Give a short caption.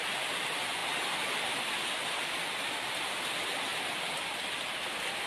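Steady rain falling, an even hiss that holds without letup.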